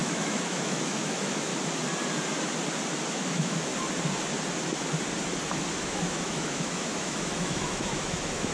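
Steady rushing of a stream, an even hiss of water, with a few light footsteps on rocks.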